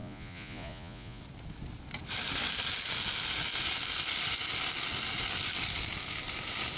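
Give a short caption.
Food sizzling in hot oil in a pot over a wood fire.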